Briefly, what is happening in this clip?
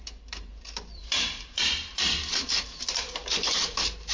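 Hand tools working on hard material.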